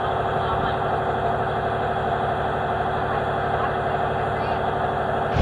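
Small boat's engine running steadily, a continuous drone with a held hum. A brief loud, low thump near the end.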